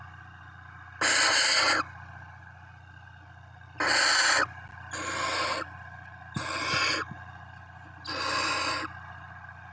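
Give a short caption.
Barn owl owlets giving harsh, wheezy hissing calls, the food-begging hiss of nestlings.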